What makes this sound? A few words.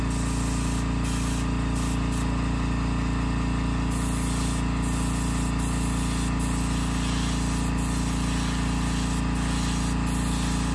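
air compressor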